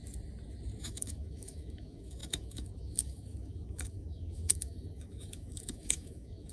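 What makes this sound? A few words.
knife carving wood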